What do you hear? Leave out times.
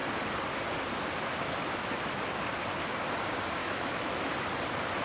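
Steady rushing of fast-flowing river floodwater, an even hiss with no breaks.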